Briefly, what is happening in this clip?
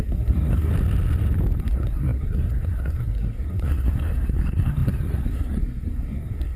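Wind buffeting a goggle-mounted GoPro during a fast snowboard run, a heavy steady rumble, with a few short spells of scraping hiss from the board on icy snow.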